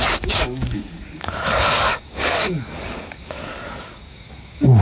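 A man's forceful hissing breaths and snorts in several short bursts, then a loud grunt that falls in pitch near the end.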